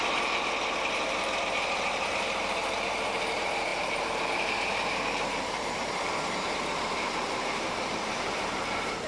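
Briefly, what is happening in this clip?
DB class 212 diesel-hydraulic locomotive running under power as it shunts a train back and forth.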